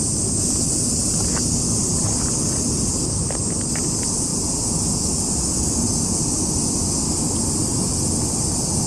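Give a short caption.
Steady, high-pitched chorus of insects, with a few faint clicks and rustles now and then.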